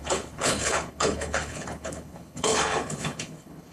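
Small sheet-metal cover plate being taken off the back of an RF Armor shield: a run of light metal clicks and rattles, with a louder clack about two and a half seconds in.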